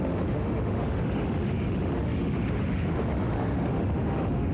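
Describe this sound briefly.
Strong wind buffeting the phone's microphone, a loud, steady low rumble, over surf breaking on the shore.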